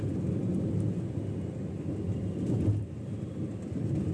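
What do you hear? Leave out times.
Road noise in a moving car: a steady low rumble of tyres, engine and wind.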